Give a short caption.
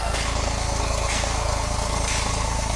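Tractor engine running steadily at idle, powering a tractor-mounted sugarcane grab loader.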